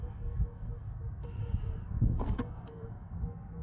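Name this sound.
metal detector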